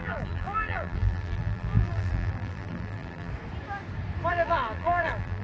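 Distant high-pitched voices calling out twice across an open field, over a steady low wind rumble on the microphone.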